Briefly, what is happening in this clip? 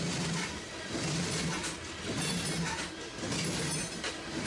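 Freight train rolling past.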